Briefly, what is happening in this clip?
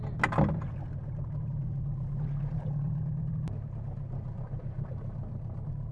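A 30-horsepower outboard motor running steadily on a small dinghy.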